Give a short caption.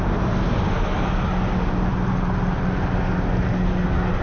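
Road traffic on the highway bridge alongside: a steady drone of tyres and engines.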